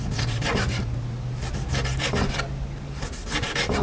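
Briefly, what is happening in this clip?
Chef's knife slicing raw pork belly on a plastic cutting board.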